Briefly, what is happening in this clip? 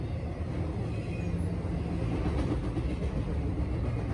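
Double-stack intermodal freight cars rolling past: a steady low rumble of steel wheels on rail, with occasional clacks as wheels cross rail joints.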